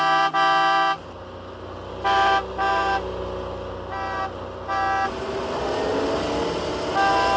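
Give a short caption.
Sports-car engines, an Aston Martin DB5 among them, revving up and down through mountain bends, with tyre noise.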